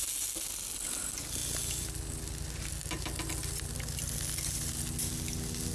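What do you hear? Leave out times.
Chicken wings sizzling over charcoal on a mangal, with steel tongs clicking against the wire grill grate as the wings are turned.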